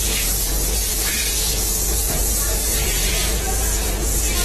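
A handheld eraser wiping a whiteboard clean in a series of rubbing strokes, over a faint steady hum.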